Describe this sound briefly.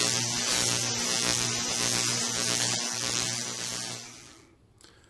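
A steady hiss with a low electrical hum underneath.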